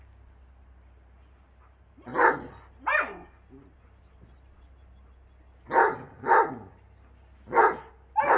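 A dog barking during rough play: six short barks in three pairs, the first pair about two seconds in, the next near the middle, the last near the end.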